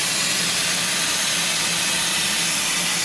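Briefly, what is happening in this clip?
LMS Ivatt Class 2 steam locomotive standing with steam hissing steadily from around its cylinders and motion.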